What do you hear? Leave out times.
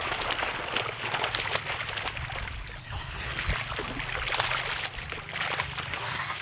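Shallow pond water sloshing and splashing continuously as people wade through it hauling a seine net, with many small clicks and splashes in the mix.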